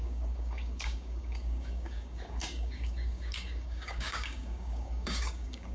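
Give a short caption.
A person chewing food close to the microphone: irregular wet mouth clicks and smacks.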